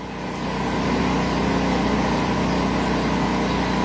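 A steady engine-like motor hum that swells over the first second and then holds at an even level.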